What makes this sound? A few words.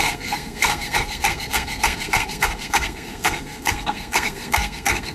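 spatula stirring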